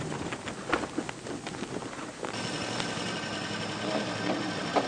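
Ram 2500 4x4 pickup driving fast over desert sand: engine and wind noise with sharp knocks. About halfway through the sound changes to a steadier rushing noise.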